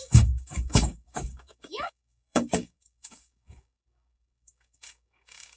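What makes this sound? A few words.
voice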